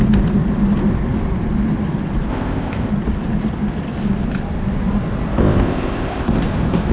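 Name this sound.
train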